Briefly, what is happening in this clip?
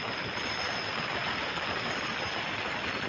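Light rain falling on forest foliage: a steady hiss dotted with many small drop ticks. A thin, steady high tone runs above it.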